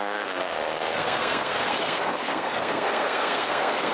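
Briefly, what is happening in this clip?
Jet engines of a KLM Boeing 777-300ER running as the airliner rolls along the runway: a steady, broad roar.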